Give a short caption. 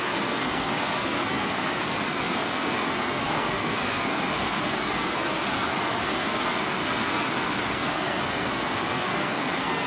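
Wide river waterfall pouring over a rock ledge into churning whitewater, a steady rushing roar.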